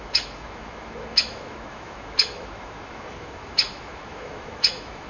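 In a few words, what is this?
woodpecker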